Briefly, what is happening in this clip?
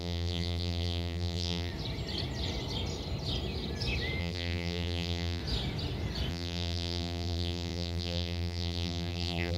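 Dawn chorus: many birds chirping continuously in short high notes, faint over a low steady rumble.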